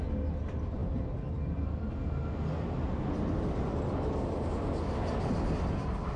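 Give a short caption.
Zamperla Air Force 5 suspended coaster train running along its overhead steel track: a steady loud rumble of wheels on rail.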